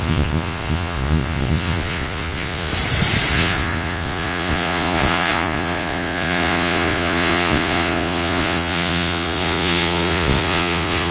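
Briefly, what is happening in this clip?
Boeing 767-300ER airliner's twin jet engines passing low on final approach to land.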